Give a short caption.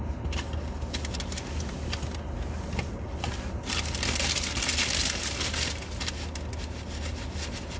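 Steady low hum of a stationary car idling, heard from inside the cabin.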